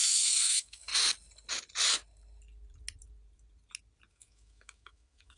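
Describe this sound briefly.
Scissors cutting open a rubber balloon.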